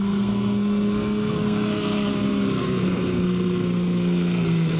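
Tractor-pulling tractor's engine running under load as it hauls a weight-transfer sled down the track. Its steady pitch drops a little about three seconds in and again near the end.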